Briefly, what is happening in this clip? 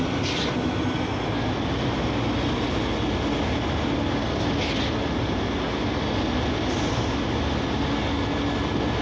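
Truck-mounted concrete boom pump running steadily under load, its diesel engine droning.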